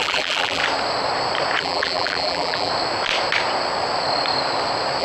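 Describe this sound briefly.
Two white-tailed bucks stepping and rustling in dry leaf litter, with scattered sharp clicks and snaps.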